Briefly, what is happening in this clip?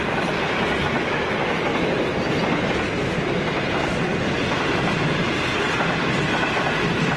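Loaded freight wagons of a heavy steel train rolling past steadily: a continuous rumble with the clickety-clack of the wheels on the rails.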